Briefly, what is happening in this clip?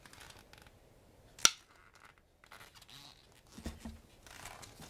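Gloved hands handling and turning a Miya Epoch 700 electric fishing reel: intermittent rustling and rubbing of the gloves against the reel.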